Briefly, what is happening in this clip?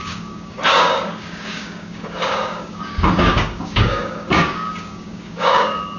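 Barbell deadlift repetitions.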